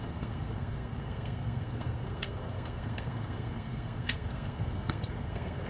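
Hand pruning shears snipping through a nectarine scion stick: two sharp clicks about two seconds apart, with a few fainter clicks between, over a steady low background.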